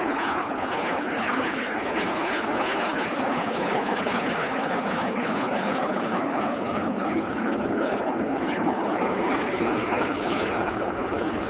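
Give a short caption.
Loud, steady jet noise from Blue Angels F/A-18 Hornets' twin turbofans as the jets fly overhead.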